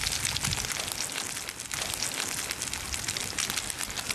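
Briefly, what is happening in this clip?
Egg-battered beef slices (yukjeon) sizzling and spitting in oil in a cast-iron skillet over a campfire, with low rumbles underneath.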